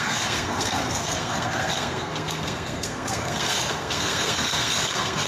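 Plastic magnetic tiles and building pieces clattering and rattling as a toddler's hands rummage through a bin of them, over a steady background din.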